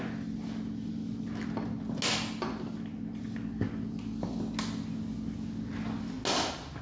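Two loud knocks about four seconds apart, each with a short ringing tail, with a few lighter clicks between them. Under them runs a steady low hum that cuts off with the second knock.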